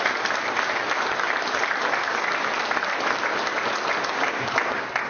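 Audience applauding: a steady round of many hands clapping that fades out at the end.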